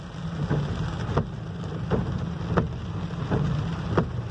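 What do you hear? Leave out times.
Rain falling on a car's roof and windshield, heard from inside the cab, with scattered sharper ticks of single drops over the vehicle's steady low engine hum.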